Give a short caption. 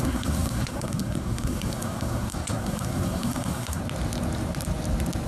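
Wood fire crackling with frequent sharp pops, over a steady low rushing that sounds like a jet: gas pressure built up inside the capped steel pipe case-hardening container is escaping through its loose threads.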